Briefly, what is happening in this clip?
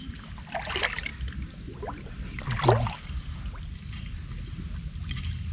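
Water sloshing and splashing around someone wading.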